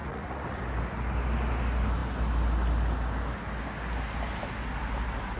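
Street traffic: a steady wash of road noise with a low rumble, swelling as a vehicle passes about two to three seconds in.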